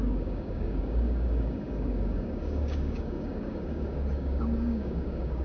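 Steady low rumble of a car's engine and tyres while it is driven slowly along a street, heard from inside the cabin.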